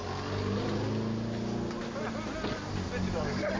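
A car engine running close by, a steady low hum for about the first two seconds that then fades under voices.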